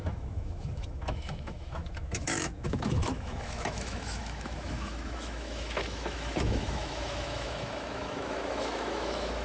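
A delivery van's cab door and fittings clicking and knocking as the driver climbs out, with sharp knocks about three and six and a half seconds in, over a steady low rumble.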